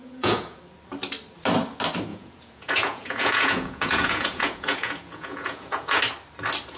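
Casino chips clicking against each other as they are picked out of the rail and stacked by hand. A few separate clacks come first, then a quick run of clattering in the middle.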